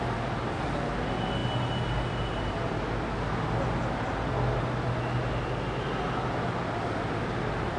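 Steady background noise like road traffic, with a constant low hum and a few faint high tones.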